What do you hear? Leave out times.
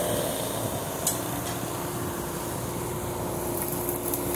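Kubota K008 micro excavator's three-cylinder diesel engine running steadily while its hydraulics work the boom and bucket.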